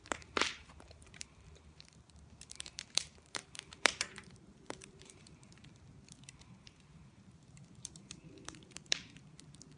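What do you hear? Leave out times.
Fireworks and firecrackers going off: sharp cracks and pops at irregular intervals, some in quick pairs.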